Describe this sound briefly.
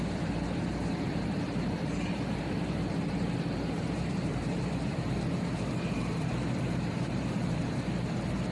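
A steady, loud mechanical hum with a rushing noise over it, like a running machine or ventilation.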